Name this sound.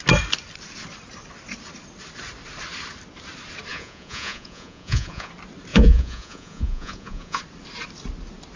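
chopping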